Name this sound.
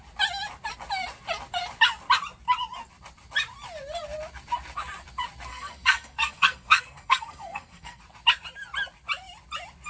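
dog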